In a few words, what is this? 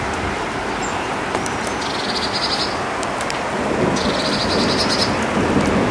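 outdoor ambience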